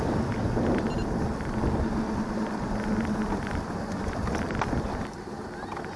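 Wind buffeting the microphone of a moving bass boat, over a low steady hum from the boat's motor and water against the hull. The wind noise eases about four and a half seconds in.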